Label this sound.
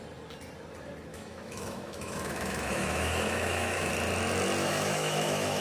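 engine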